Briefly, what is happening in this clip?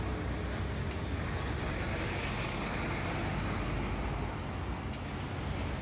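Steady city traffic rumble as a semi-trailer truck with a flatbed trailer passes close by.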